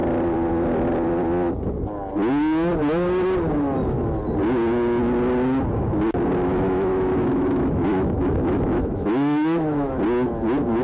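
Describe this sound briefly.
Honda dirt bike engine running under load at a steady high pitch.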